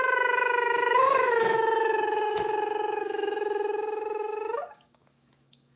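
A baby's long, steady, high-pitched vocal note, held for about five seconds with its pitch sinking slightly, then breaking off.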